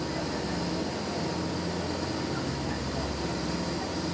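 Motorboat engine running steadily under way, a low even drone, with the rushing hiss of the churning wake.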